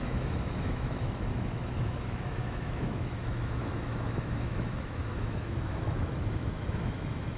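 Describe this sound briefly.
Motor scooter engine running at cruising speed, heard from a camera mounted on the scooter, with wind and road noise.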